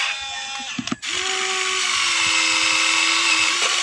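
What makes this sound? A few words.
RC excavator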